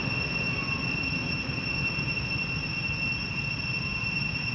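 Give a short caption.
Steady outdoor ambience: an unbroken high-pitched whine over a low rumble, with no distinct events.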